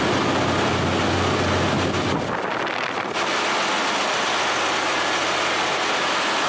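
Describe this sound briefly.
Ship's engine-room machinery running: a loud, dense, steady mechanical noise.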